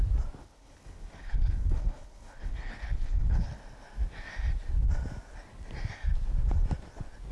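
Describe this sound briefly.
A woman doing two-handed kettlebell swings.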